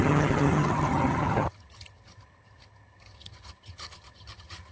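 A loud, steady low rumble cuts off suddenly under two seconds in. Then come faint scraping and small clicks as a knife works a whole fish on a plastic cutting board.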